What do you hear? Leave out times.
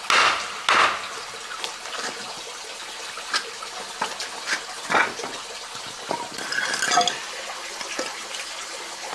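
Mallet knocking on hardwood parts of a porch swing frame, driving the joints together.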